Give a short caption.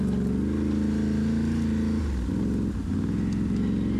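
Can-Am Renegade 1000 ATV's V-twin engine running under load on a trail, revving up and down as the throttle is opened and let off.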